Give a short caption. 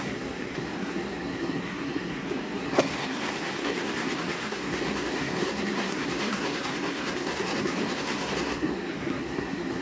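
Steady rushing noise of a gold highbanker's pump and running water, with a few sharp clicks.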